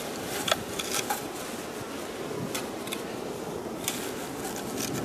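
Hands rustling burlap over a hive's screened fondant board, with a few light clicks and taps, the sharpest about half a second in. A faint steady hum of clustered honeybees runs underneath.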